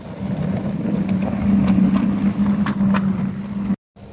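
Battery-electric miniature locomotive running past: a steady low motor and gear hum with sharp clicks from the wheels over the rail joints, a few in a row. The sound drops out for a moment near the end and comes back as a fainter hum.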